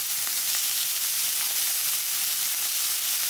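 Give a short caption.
Lamb chops sizzling on a hot cast-iron cauldron-lid griddle (sotttukkeong): a steady frying hiss of meat and fat searing.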